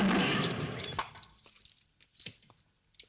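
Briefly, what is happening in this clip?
Old black-and-white film soundtrack.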